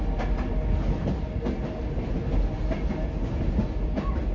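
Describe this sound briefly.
Passenger train rolling along, heard from aboard.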